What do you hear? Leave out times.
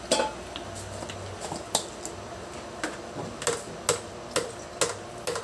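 Metal wok heating on a gas burner with a low steady hiss, with sharp clinks and knocks against the pan.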